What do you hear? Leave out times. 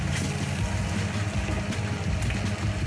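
Wooden spoon and slotted spatula stirring and tossing spaghetti in sauce in a heavy enamelled pot, with a few scrapes and knocks of the utensils against the pot, over a steady low hum.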